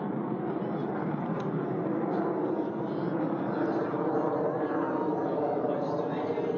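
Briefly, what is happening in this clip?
Steady jet noise from an F/A-18F Super Hornet's twin General Electric F414 turbofan engines as the jet flies a slow, high-angle-of-attack pass. Indistinct voices can be heard underneath.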